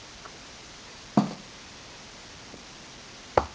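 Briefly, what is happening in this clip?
A cat batting a small cardboard box about on a desk.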